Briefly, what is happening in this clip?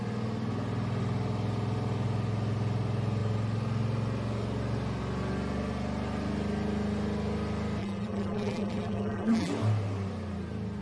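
Chevrolet Avalanche's 5.3-litre V8 running steadily with the automatic transmission in gear, heard from underneath during a check for transmission noise after a flush with commercial fluid.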